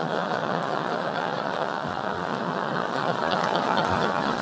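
Large audience laughing together, a dense, steady wash of laughter that breaks out at once and holds.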